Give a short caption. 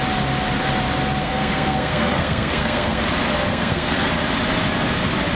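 GMC CCKW 2½-ton army truck's straight-six engine running as it drives, heard from the open cab.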